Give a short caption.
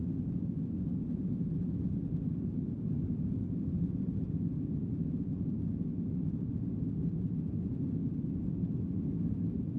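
Cabin noise of a Boeing 737-800 taking off, heard from a rear seat: its CFM56-7B turbofans at takeoff thrust make a loud, steady low rumble through the takeoff roll and into the climb.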